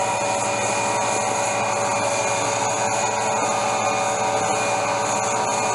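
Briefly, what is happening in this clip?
GM GT22CW diesel locomotive of a loaded freight train running steadily: a continuous mechanical whine and rumble with several held tones that do not change.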